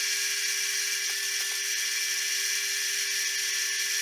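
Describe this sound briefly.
Knocks and clicks as a workpiece is set in a milling machine vise.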